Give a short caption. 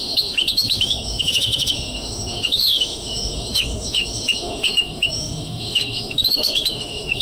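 European greenfinch singing: a near-continuous run of fast rattling trills and twittering chirps, broken by brief pauses.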